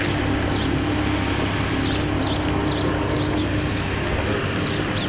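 Outdoor ambience: a steady low hum under a noisy background, with small birds chirping in short, high notes several times a second.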